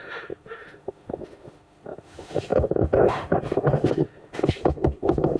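Quilted moving blanket being pulled off a motorcycle and handled: a fast run of fabric rustles and soft knocks that starts about two and a half seconds in, after a faint start.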